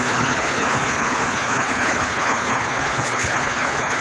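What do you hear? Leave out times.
Rubber-tyred Montreal metro Azur train running alongside the platform as it pulls in: a loud, steady rolling noise, with a faint whine that slowly falls in pitch as the train brakes.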